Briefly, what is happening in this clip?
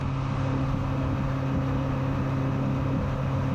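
Honda 135 four-stroke outboard motor running at speed with a steady, unchanging drone, over the rush of the boat's wake.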